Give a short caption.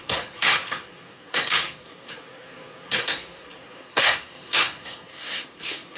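Locking C-clamps being released and set down on a steel welding table, with the tack-welded square-tube frame handled: about a dozen sharp, irregular metal clanks and clicks.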